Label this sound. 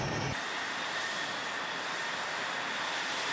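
jet engine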